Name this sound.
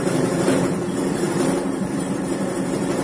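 milling machine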